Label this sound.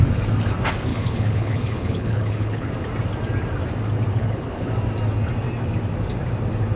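water tap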